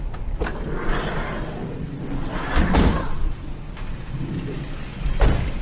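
Two dull thumps, one about three seconds in and a second near the end, over a steady low rumble.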